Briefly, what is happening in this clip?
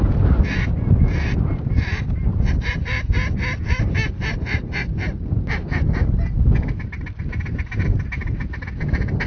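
Snow geese calling.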